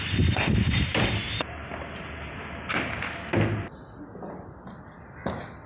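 A handful of sharp knocks from a cricket ball being bowled on a concrete rooftop pitch; the loudest come about one second and three and a half seconds in.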